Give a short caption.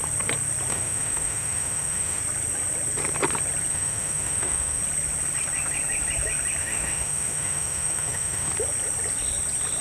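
Steady high-pitched outdoor drone over a stream-like hiss, with a few sharp clicks as snail shells are set onto a wicker basket of crabs.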